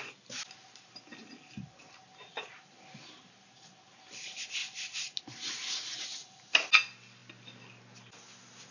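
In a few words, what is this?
rolling pin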